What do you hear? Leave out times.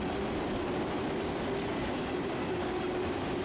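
Autorack freight cars rolling past close by, a steady, loud rumble of wheels on rails, while a double-stack intermodal train passes on the far track at the same time.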